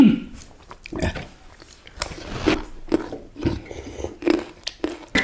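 A man coughs loudly once, as if food has caught in his throat, then close-up eating sounds: chewing and lip-smacking of dhido and chicken, with short soft clicks through to the end.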